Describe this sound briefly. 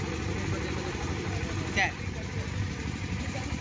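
Background voices over a steady low rumble like an idling engine.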